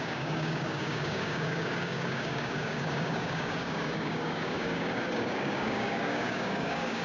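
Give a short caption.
Big Block Modified dirt-track race cars running laps together, their big-block V8 engines making a continuous loud drone with pitches that shift as the cars pass.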